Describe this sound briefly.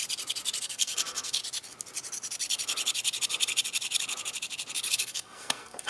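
Small round needle file rasping quickly back and forth inside the opening of a 3D-printed plastic pencil body, enlarging and smoothing the bore so the pencil's parts fit.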